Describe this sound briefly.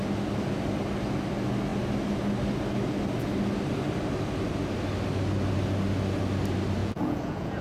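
Steady wind and low machinery hum on the open deck of a cruise ship, with faint passenger voices.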